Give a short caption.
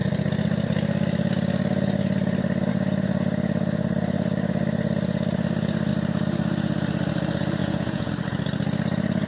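Montgomery Ward lawn tractor engine running steadily as the tractor drives through mud, heard close up from the seat. The engine note sags and recovers a few times as the load changes.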